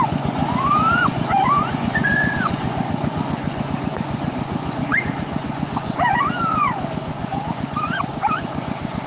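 Single-cylinder engine of a two-wheel hand tractor (kou yon) running steadily at a fast, even beat. High whistle-like calls slide up and down over it several times.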